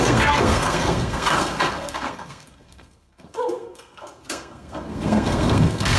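A brick chimney wall collapses, with a long crash of falling bricks and rubble. A brief cry about three and a half seconds in, then rubble clattering again near the end.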